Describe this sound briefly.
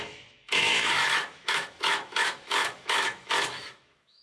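Hand-tool work on a haybine's steel sickle bar.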